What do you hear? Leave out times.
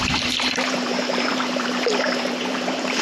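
Steady low hum of an electric bow-mount trolling motor, with a few faint short ticks over it.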